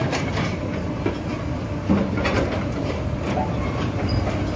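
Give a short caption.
Hyundai Robex 220LC-9S crawler excavator working: its diesel engine running steadily under hydraulic load while the boom presses on the bucket to lift the machine.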